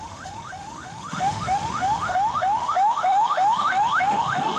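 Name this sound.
monkey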